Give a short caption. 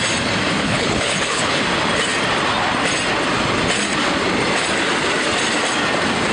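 Freight train of double-stack container cars and autorack cars rolling past close by: a steady, loud rumble and clatter of steel wheels on the rails, with a regular clickety-clack.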